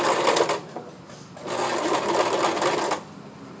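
Electric sewing machine stitching in two short runs with a brief pause between, back-tacking to lock the start of an edge-stitched hem. It stops a little before the end.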